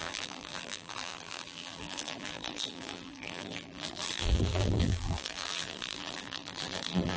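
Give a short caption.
Cockatoos crunching dry cat kibble with their beaks in a steel bowl: a run of small crackling clicks and crunches.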